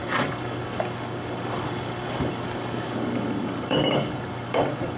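Light metallic clinks as the steel worm shaft and its bearing are fitted into the Rover 3500 steering box housing: a few faint ticks in the first second, then a louder, briefly ringing clink about four seconds in and a second clink a moment later.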